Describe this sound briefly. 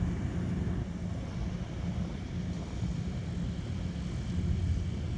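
EMD diesel locomotive engine drone and the rumble of a passing passenger train, steady and even.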